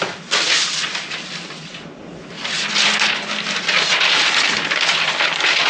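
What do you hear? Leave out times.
Paper pattern pieces rustling and crinkling as they are handled.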